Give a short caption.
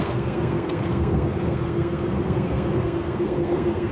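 An Auckland AM class electric multiple unit running at speed, heard from inside the carriage: a steady rumble of wheels on track with a constant hum over it.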